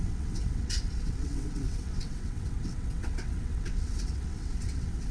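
Inside a slowly moving passenger train carriage: a steady low rumble of the train running on the track, with scattered sharp clicks and creaks from the wheels and carriage.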